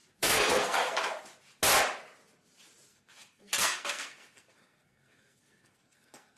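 Three loud, sharp bangs of something being struck hard, each ringing briefly, about one and a half to two seconds apart. A couple of fainter knocks follow near the end.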